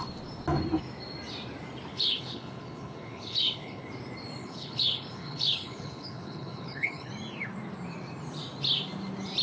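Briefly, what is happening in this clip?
Scattered knocks and clicks of a wooden spoon against a rice cooker's pot, with a short splash of water.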